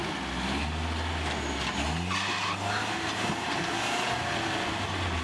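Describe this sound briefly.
Lifted Toyota rock crawler's engine revving under load as it crawls up a granite ledge, its pitch rising and falling with repeated throttle blips.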